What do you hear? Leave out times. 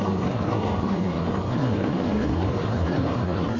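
Rubber-tyred Montreal metro train running through the tunnel, heard from inside the car: a loud, steady rumble.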